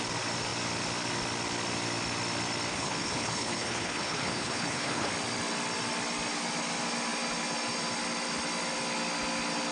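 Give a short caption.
A Bosch GBH 4-32 DFR 900 W rotary hammer drilling into a concrete block with a long spiral bit, running loud and steady.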